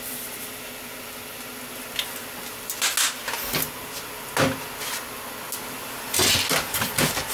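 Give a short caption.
Scattered light clicks and knocks of kitchen handling around a frying pan on a gas stove, over a steady low hum.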